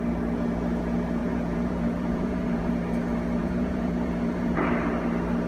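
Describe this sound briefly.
Steady low electrical hum over a faint hiss.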